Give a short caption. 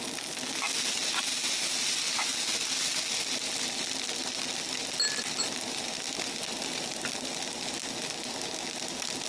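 Fried rice with egg sizzling steadily in a frying pan over a portable gas-canister burner. Chopsticks click and scrape against the pan as the food is stirred.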